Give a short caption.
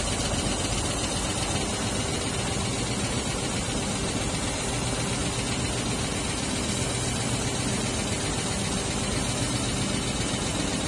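Richpeace multi-needle quilting machine running, its rows of needles stitching through the quilt in a fast, even mechanical clatter.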